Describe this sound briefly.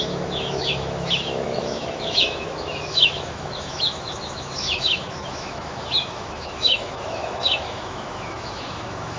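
Birds chirping in a dawn chorus.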